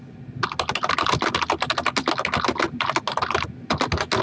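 Fast typing on a computer keyboard, a quick run of keystrokes that starts about half a second in and pauses briefly near the end.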